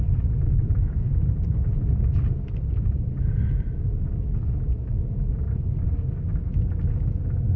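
Steady low rumble of a car driving slowly over a dirt track, heard from inside the cabin.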